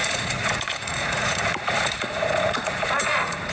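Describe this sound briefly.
Rocking office chair creaking: irregular sharp wooden-sounding clicks and ticks, with a few longer drawn-out creaks.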